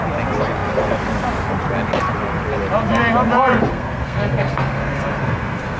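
A pitched baseball smacking into the catcher's mitt with one sharp pop about two seconds in. A short shouted call follows a second later, and there is a fainter click near five seconds, over steady open-air background noise.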